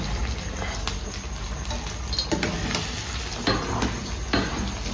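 Mashed potato and beetroot sizzling in hot mustard oil in a steel kadai, with a metal spoon scraping the food off a steel plate and knocking against the pan several times.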